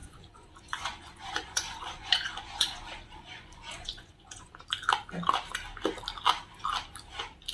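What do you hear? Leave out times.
Close-miked chewing of grilled chicken, with a steady run of short wet mouth clicks and smacks as the meat is picked off the bone by hand and eaten.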